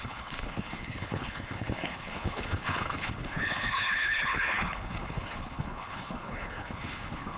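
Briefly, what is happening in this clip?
Horses cantering on a sand arena, their hoofbeats soft and uneven.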